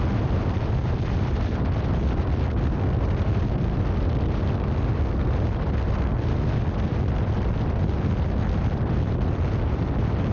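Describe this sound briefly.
Wind buffeting the camera microphone on a scooter at highway speed, about 85–90 km/h: a steady low rumble that covers the engine and road noise.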